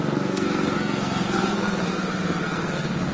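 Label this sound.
motorcycle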